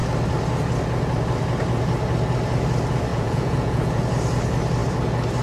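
MAN KAT1 truck's diesel engine idling steadily, a low even hum heard from inside the cab while the truck stands still.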